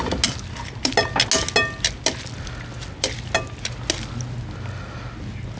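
Metal tongs and a fork clinking and scraping against glass mixing bowls as a shredded cabbage salad is tossed and pushed from one bowl into another. About ten light, scattered clicks, a few with a short glassy ring.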